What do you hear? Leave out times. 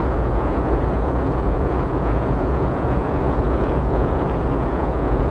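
Steady road and engine noise of a car driving, heard inside the cabin.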